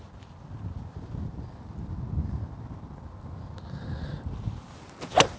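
A four iron strikes a golf ball once, a single sharp crack near the end. The golfer says the shot was hit really well. Before it, a low wind rumble on the microphone.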